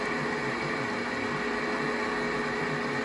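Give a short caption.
Metal lathe running at a steady speed: an even motor hum with a few held tones, as a spinning chuck-held part is polished by hand with an abrasive pad.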